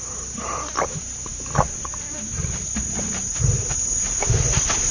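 Steady high-pitched chirring of insects, with a few faint clicks about one and two seconds in and soft low rumbles in the second half.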